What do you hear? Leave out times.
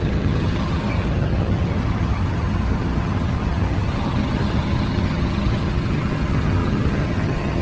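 Suzuki K6A 660 cc three-cylinder engine idling steadily with the air conditioning switched on while the system is being recharged with refrigerant.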